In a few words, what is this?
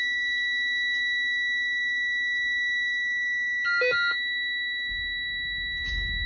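warning buzzer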